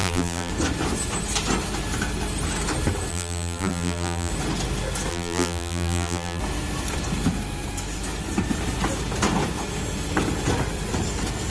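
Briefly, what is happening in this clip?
Faun Rotopress rear-loading garbage truck running with its hydraulic bin lifter at work: a steady heavy rumble, with repeated knocks and clatter as plastic wheelie bins are lifted, tipped, banged and set down.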